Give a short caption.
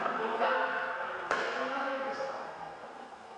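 Badminton rally.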